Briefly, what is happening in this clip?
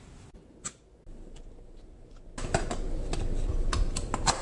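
Handling noises from a silicone sealant tube and caulking gun: plastic scraping and rubbing as the nozzle is fitted and the gun readied, in several short bursts with a few sharp clicks.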